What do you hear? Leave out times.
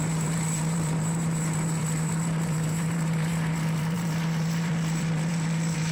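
Rice combine harvester running steadily.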